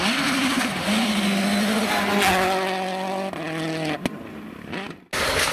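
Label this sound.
rally car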